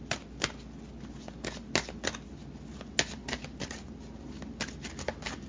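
A tarot card deck being shuffled and handled: faint, irregular soft snaps and taps of cards.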